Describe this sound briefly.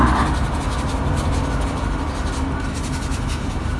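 Acrylic paint being scrubbed onto a sketchbook page with a small paintbrush.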